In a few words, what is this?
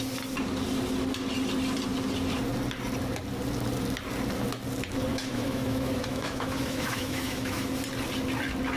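chopping and frying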